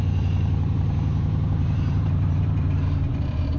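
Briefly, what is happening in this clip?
Heavy off-road wrecker truck's engine heard from inside the cab, running hard and steady as it climbs out.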